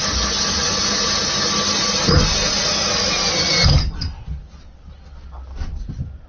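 Cordless drill-driver running steadily as it drives a long screw at an angle (toenailing) into the wooden bed frame, with a sharp knock partway through. The motor stops suddenly about three and a half seconds in, followed by a few light knocks.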